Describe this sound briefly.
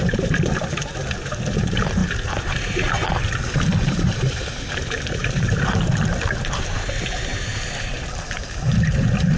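Underwater sound of a scuba diver breathing through a regulator.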